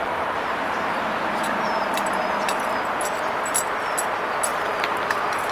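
Steady outdoor background hiss with scattered light clicks and crunches from a small dog's paws shifting on gravel, and a couple of faint high chirps.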